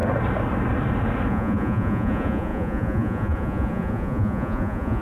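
Boeing 737 BBJ's CFM56-7B turbofan engines climbing away after takeoff: a steady low rumble that slowly fades as the jet recedes.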